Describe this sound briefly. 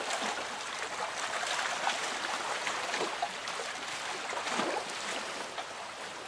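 Water gently lapping against a boat's hull.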